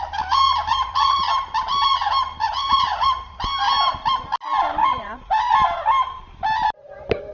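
A flock of large birds honking over and over, many short calls overlapping, until the sound breaks off sharply about six and a half seconds in.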